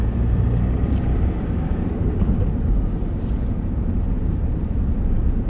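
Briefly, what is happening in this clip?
Steady low rumble of a car driving at moderate speed through city streets, heard from inside the cabin: engine and tyre noise.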